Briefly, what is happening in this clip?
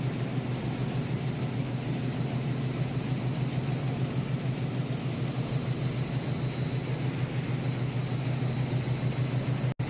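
High-speed warp knitting (fishing net) machine running at speed, a steady fast mechanical clatter over a low hum from its needle bars and guide bars cycling.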